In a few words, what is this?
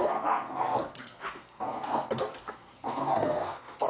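dog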